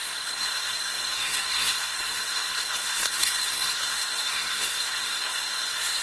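A steady high-pitched whine over a constant hiss, with scattered faint clicks: ambient night sound fast-forwarded along with the time-lapse.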